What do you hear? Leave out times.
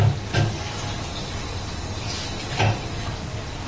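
Kitchen clatter.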